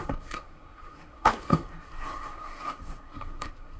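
A trading card box being opened and hard plastic card holders being handled: a series of light knocks and clicks with some rustling.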